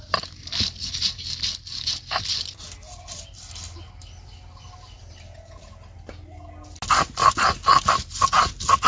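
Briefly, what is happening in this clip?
Soaked chana and matar dal being ground on a stone grinding slab with a stone roller (shil-nora): rhythmic rasping strokes of stone on stone, crushing the lentils to a coarse, grainy paste.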